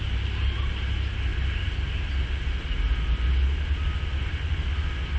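Wind buffeting the microphone: an uneven low rumble over a steady higher hiss.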